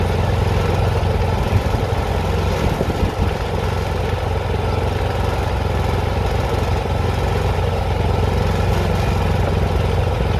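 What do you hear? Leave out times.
Small engine of a cabbage transplanter running steadily with a low hum and some clatter.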